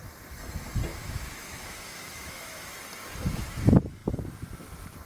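Steady hiss of steam from a standing GWR 2800-class steam locomotive, No. 2807. It is broken by a few low thumps, the loudest a little past three and a half seconds in.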